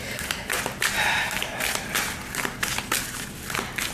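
A deck of tarot cards being picked up and handled by hand, giving a scattered run of light taps and clicks.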